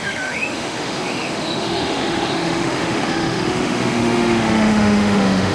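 A 4x4's engine running on a forest track, its hum growing louder and falling in pitch about four and a half seconds in. Birds chirp above it.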